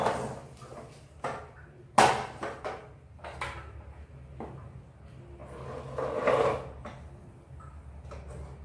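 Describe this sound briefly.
Electric sandwich toaster and contact grill press being closed and handled: plastic lids clicking shut and the appliances clattering.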